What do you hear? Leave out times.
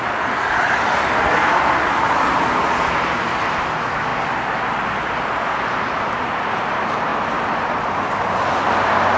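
Road traffic noise: a steady rush of tyres on the road that swells and eases several times as cars pass.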